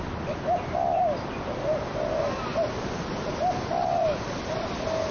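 A dove cooing: a phrase of several soft coos, heard twice, over a steady background of wind in trees.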